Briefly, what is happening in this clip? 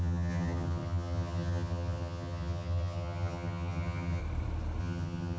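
Jeep Cherokee XJ engine under throttle as the Jeep crawls through a dirt rut.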